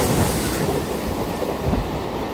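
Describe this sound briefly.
Electric rapid train passing along the platform.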